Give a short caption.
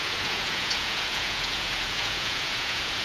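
Heavy rain falling steadily as a dense hiss.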